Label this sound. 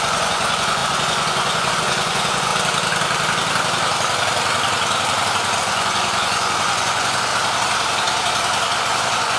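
motorcycle engine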